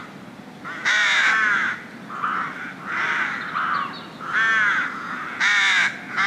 Pl View Rd, St Mawes, Truro, UK - Rookery
I got the ferry from Falmouth to St Maws in a stiff westerly wind, but on landing and only after a short walk I came across a lovely sheltered valley with a large Rookery in it. The sound of the sea in the background along with a few seagulls help to set the scene. Sony M10 built-in mics.
22 March, ~12:00